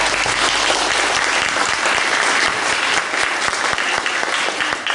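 Applause: many hands clapping steadily together.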